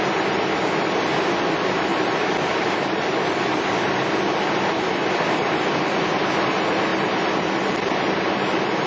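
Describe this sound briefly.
Bucket truck's engine running steadily, a loud, unbroken drone that keeps the boom's hydraulics powered while the lineman works aloft.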